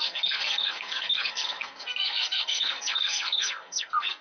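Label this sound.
finch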